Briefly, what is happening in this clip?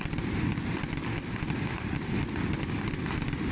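Ground-launched fireworks and firecrackers going off in a dense, unbroken barrage of crackling and popping.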